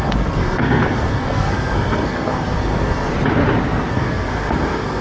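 Aerial fireworks bursting: a string of sharp bangs, three in the first second and a few more at about three and a half and almost five seconds in, over a steady background noise.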